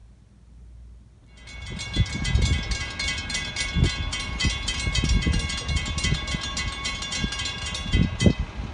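Railroad grade-crossing warning bell ringing rapidly. It starts about one and a half seconds in, after near silence, and stops shortly before the end, with irregular low thumps underneath.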